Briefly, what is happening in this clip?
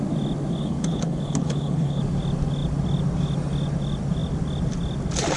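Insects chirping in a steady, evenly pulsing rhythm over a low, steady hum.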